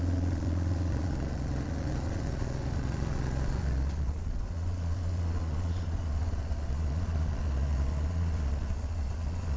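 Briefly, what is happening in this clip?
Harley-Davidson Low Rider S (FXLRS) V-twin engine running while riding, a steady deep drone whose pitch shifts with the throttle.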